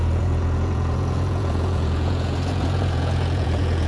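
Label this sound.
diesel engine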